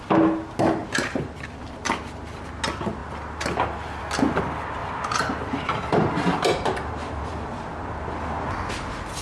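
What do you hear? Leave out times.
Hand work on a BMW M20 engine while the spark plug leads and distributor cap come off: scattered light clicks and rubbing of the leads and tools.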